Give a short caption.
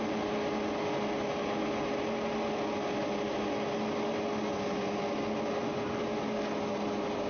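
Fendt 720 Vario tractor's six-cylinder diesel running steadily under load, driving a Herder flail mower and suction arm that cuts and sucks up the ditch-bank grass: a steady mechanical hum with a constant whine.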